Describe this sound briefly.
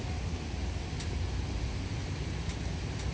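Steady low rumble of city background noise.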